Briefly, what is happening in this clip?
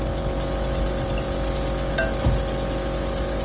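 Beef steaks sizzling steadily on a charcoal grill, over a steady low hum.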